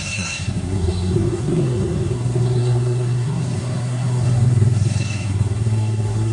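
A motor engine running, a low pulsing drone that swells about four and a half seconds in, with two short animal calls over it, one near the start and one about four and a half seconds in.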